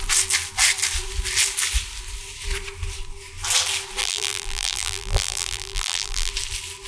wetter rag rub
Rapidly rubbing a surface with a very wet sponge. Wringing it out and squeezing it in the middle of the file.
dishrag, rubbing, grind, cloth, squeeze, wring, friction, rub, rag, cleaning, fabric